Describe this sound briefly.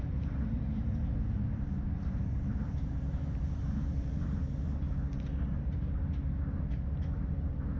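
Tokyo Monorail train running at speed, heard from inside the car: a steady low rumble from its rubber tyres on the concrete guideway beam.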